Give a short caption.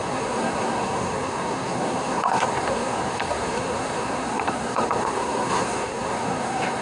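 Honeybees buzzing close to the microphone, a steady hum whose pitch wavers slightly.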